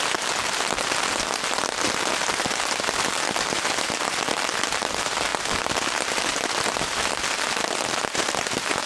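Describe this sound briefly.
Steady rain falling on a tarp shelter: a dense, even hiss of countless small drop impacts that keeps up without letting off.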